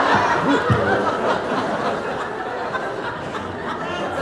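Audience laughter, loud at first and dying down gradually.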